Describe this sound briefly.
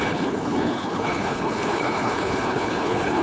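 Class 399 Stadler Citylink tram-train pulling slowly into a platform.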